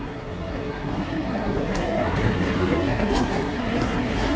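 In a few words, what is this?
wheelbob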